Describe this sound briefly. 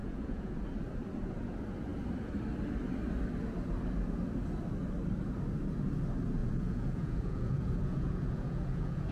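Seoul Subway Line 2 train running, a steady low rumble with a faint hum that grows gradually louder.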